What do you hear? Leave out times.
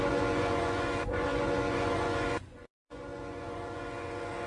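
Toy train locomotive's sound-system horn blowing in long, steady chord blasts over a low running rumble.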